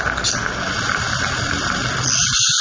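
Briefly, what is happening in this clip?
Satelec piezoelectric ultrasonic handpiece with a Perfect Margin insert working along tooth margins with its water spray.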